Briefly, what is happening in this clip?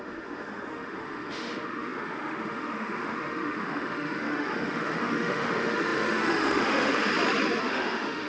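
A steady rushing noise.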